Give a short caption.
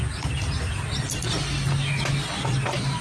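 Close mouth sounds of eating chicken by hand.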